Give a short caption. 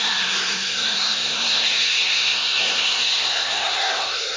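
Corded angle grinder with a cutoff wheel cutting through a stainless steel RV slide ski: a steady motor whine under a loud hissing screech from the cut, the pitch sagging and wavering as the wheel bites into the metal.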